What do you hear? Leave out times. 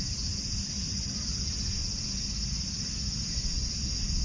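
Insects droning steadily at a high pitch, over a low rumble.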